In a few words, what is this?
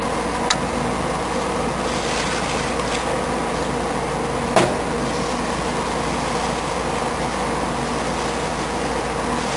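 background hum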